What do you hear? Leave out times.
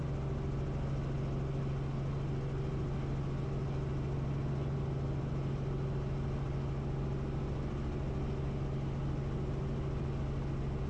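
Helicopter in flight: a steady, loud drone of rotor and engine with a strong low hum that does not change.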